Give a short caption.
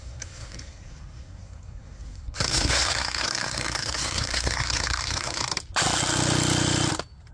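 Airsoft guns firing on full auto.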